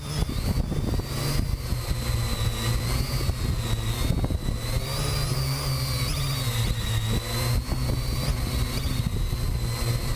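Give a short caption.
Parrot AR.Drone 2.0 quadcopter's four electric motors and propellers, heard close up from a camera mounted on the drone: a steady high whine over a low hum. The pitch wavers and dips briefly a few times as the motors speed up and slow down while the drone descends and manoeuvres.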